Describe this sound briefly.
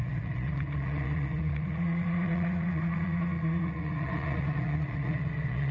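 Sport motorcycle engine running under way at steady revs, its pitch drifting gently up and down.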